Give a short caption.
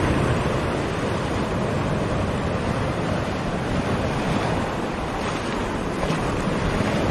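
Gentle surf on a sandy beach: small waves breaking and washing up the shore, the wash swelling and easing.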